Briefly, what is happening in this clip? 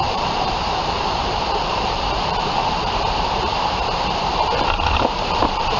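Steady rush of water from a stream or waterfall in a gorge.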